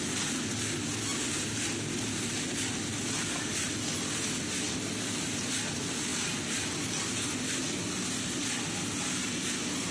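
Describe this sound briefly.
Black chickpeas rattling and scraping continuously in a large iron wok as they are churned with a long metal paddle while dry-roasting, over a steady low rumble.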